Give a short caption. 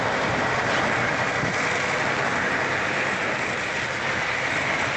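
Heavy truck running close by.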